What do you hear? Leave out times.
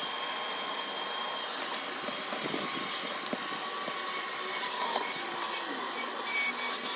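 Household vacuum cleaner with a narrow crevice-tool attachment starts abruptly and runs steadily, sucking debris off a car's carpeted floor. Its steady whine wavers slightly in pitch as the nozzle moves over the carpet.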